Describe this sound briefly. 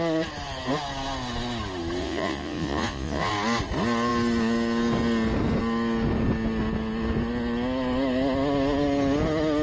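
Tomos automatic two-stroke engine on a small motocross bike, revving up and down as it is ridden, its pitch rising and falling with brief drops when the throttle is closed. It does not run very cleanly, which the rider puts down to the wrong carburettor jet.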